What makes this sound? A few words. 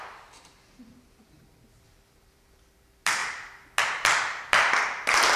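hand claps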